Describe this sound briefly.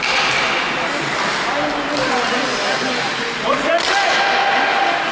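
Ice hockey play: a few loud slams of hits against the rink boards, over voices shouting and talking on and around the ice.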